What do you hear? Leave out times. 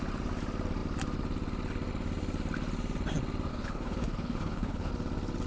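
Small fishing-boat engine running steadily at a constant speed.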